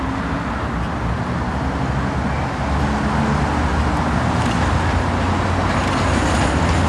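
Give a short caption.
Class 56 diesel locomotive approaching slowly.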